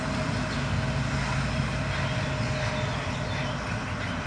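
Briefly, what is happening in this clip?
Steam-hauled train passing on the line.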